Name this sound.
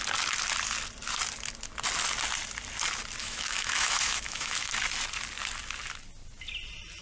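rustling and chirping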